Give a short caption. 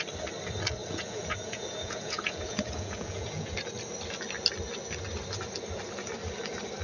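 Wooden spoon stirring a thick flour-and-water mash in an aluminium pot, knocking and scraping against the metal.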